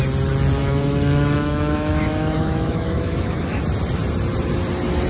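Propeller airplane flying past, its engine drone falling slowly in pitch as it goes by, over a steady low background hum.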